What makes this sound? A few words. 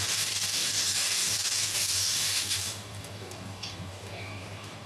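sizzling water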